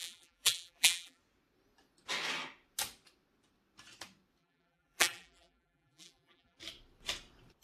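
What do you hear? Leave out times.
Irregular clicks and knocks of plastic modular circuit breakers and a screwdriver being handled while a breaker panel is assembled on a tabletop.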